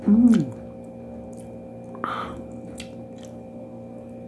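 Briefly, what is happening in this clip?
A person chewing food close to the microphone.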